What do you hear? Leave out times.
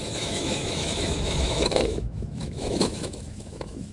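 Hand ice auger's spiral blades cutting into thin river ice.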